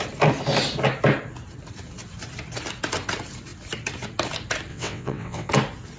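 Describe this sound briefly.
Tarot cards being handled and shuffled: irregular papery clicks and rustles.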